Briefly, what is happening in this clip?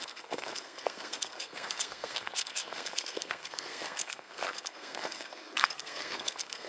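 Footsteps walking along a cracked, weed-grown asphalt track, with small birds chirping in the trees a few times and a couple of low thumps.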